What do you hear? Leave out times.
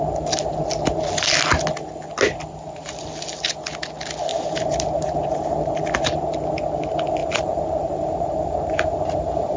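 A small plastic slime container being handled: scattered sharp clicks and taps of fingers and nails on the plastic.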